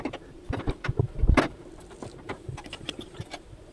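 Scattered metallic clicks and knocks of a screwdriver and an electric oven's sheet-metal casing being worked on to remove its panel screws, with a louder knock just after the start and another about one and a half seconds in, then lighter ticks.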